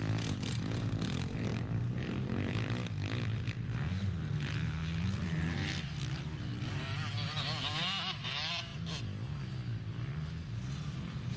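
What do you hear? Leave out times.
Racing motorcycle engines revving, their pitch rising and falling again and again as the bikes accelerate and back off.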